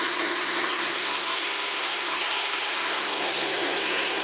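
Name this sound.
router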